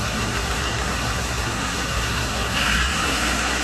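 Ford SVT Lightning's supercharged 5.4-litre V8 running and blipped by hand at the throttle linkage; the revs rise about three seconds in, and a high whine comes in with them.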